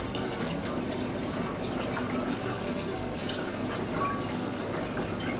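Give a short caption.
Salt water running in a thin, steady stream into a glass demijohn of phytoplankton culture, splashing and trickling as the jug fills.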